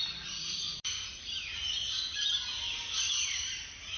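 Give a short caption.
A flock of rainbow lorikeets calling, with many shrill, high-pitched squawks and chatter overlapping without pause.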